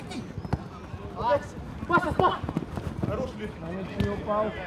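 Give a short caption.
A football kicked on an artificial-turf pitch during a small-sided match.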